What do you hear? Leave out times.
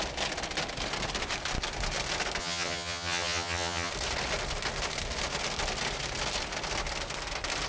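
Hail and heavy rain hitting a car's roof and windows, heard from inside the car: a steady, dense clatter of countless small impacts.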